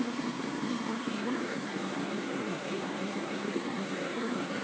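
Hot oil sizzling and bubbling steadily as slices of marinated pork tenderloin deep-fry in a pot.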